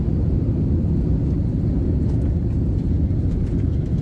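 Airliner cabin noise in flight: a steady, loud low rumble of the engines and rushing airflow.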